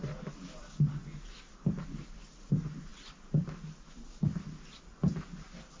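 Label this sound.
footsteps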